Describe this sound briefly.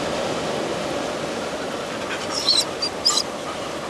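Steady wash of surf and moving water at a rocky tidepool.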